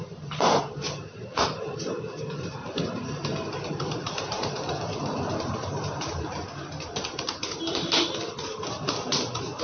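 A barber's hands tapping and patting a customer's head in a percussive head massage, a quick steady patter of light taps. Two loud sharp snaps come about half a second and one and a half seconds in.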